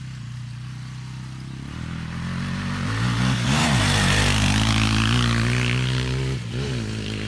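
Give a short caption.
Quad bike (ATV) engine running steadily.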